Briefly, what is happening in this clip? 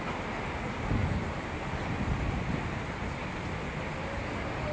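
Steady outdoor city street noise: traffic running by.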